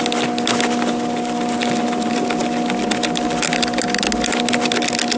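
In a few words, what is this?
screwdriver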